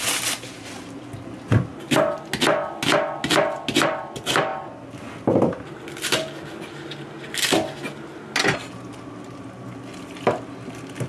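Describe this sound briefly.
Kitchen prep sounds: a knife cutting a block of raw pork on a plastic cutting board.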